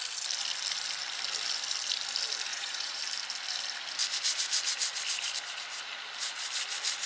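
A steady hiss, then a nail file rasping back and forth on long artificial nails in quick strokes, about five a second, in two short runs. Near the end it cuts suddenly to the steady noise inside a car.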